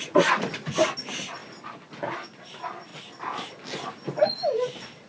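A dog whining, whimpering and panting in short, excited bursts, eager to chase a deer. A loud burst comes right at the start, and a falling whine about four seconds in.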